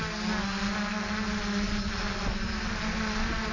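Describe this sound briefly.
F450 quadcopter's motors and propellers running steadily, heard up close from the onboard camera as a loud hum.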